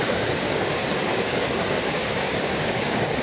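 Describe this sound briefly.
Water pouring down a dam spillway and falling a long drop below: a loud, steady, unbroken rush of falling water.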